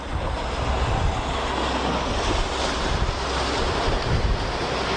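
Wind buffeting the microphone over the wash of choppy water, with a steady low rumble underneath, as a motorboat speeds past.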